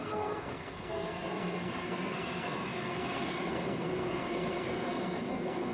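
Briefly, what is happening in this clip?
Long freight train of empty steel wagons rolling past close by, a loud steady rumble with the wheels squealing in several held high tones.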